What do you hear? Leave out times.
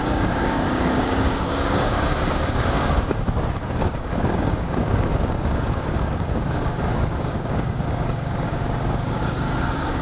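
Motorcycle engine running under way, rising in pitch several times as it accelerates, over a steady rush of wind and road noise.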